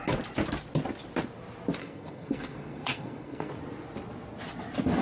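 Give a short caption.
Handling noise on a model-building bench: a string of light clicks and taps.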